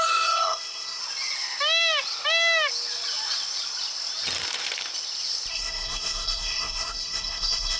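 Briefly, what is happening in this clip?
Male Indian peafowl (peacock) calling: about ten loud, arched, nasal calls, several given in quick pairs, over a steady high hiss.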